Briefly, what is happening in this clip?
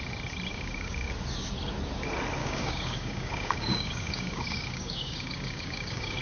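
Rural outdoor ambience.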